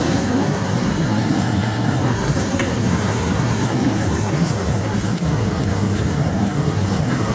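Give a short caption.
Metro subway train running, heard from inside the car as a steady noise strongest in the low range, with a few faint clicks scattered through it.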